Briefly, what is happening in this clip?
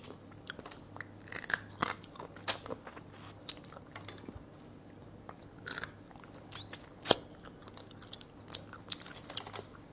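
Steamed mud crab legs being cracked and chewed, with meat sucked from the shell: irregular sharp cracks and crunches.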